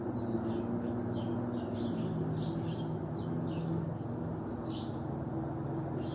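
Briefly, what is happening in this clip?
Small birds chirping.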